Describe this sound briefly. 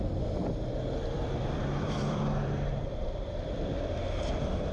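Steady rumble of wind buffeting the microphone of a camera moving along a road, with road and tyre noise underneath and no clear engine note.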